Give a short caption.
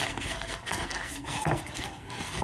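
Paper banknotes and paper envelopes being handled: soft rustling and crinkling with scattered small taps and clicks as cash is sorted and stuffed into envelopes.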